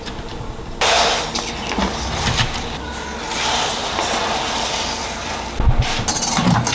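Kitchen handling sounds as pleated momo dumplings are set into an aluminium steamer tier: soft rustling, a few low thuds about five and a half seconds in, and a sharp knock near the end.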